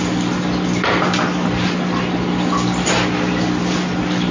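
Steady low hum from aquarium equipment, with two handling knocks from a plastic fish-transport bucket, about a second and three seconds in.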